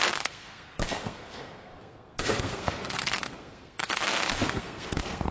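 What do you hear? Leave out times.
Two large-bore consumer firework cakes with 2-inch shots firing at the same time.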